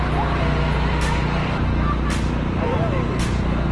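Crowd chatter and children's voices outdoors over a steady low engine hum of road traffic, with a large truck on the road.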